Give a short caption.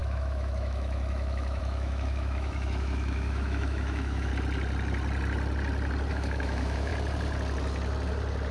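A Ferguson TEF20 tractor's four-cylinder diesel engine pulling a plough.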